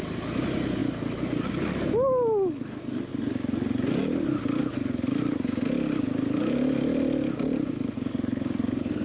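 Enduro dirt bike engine running under varying throttle, the pitch swinging up and down as the rider works it. There is a quick rise and fall about two seconds in, and a rising rev near the end.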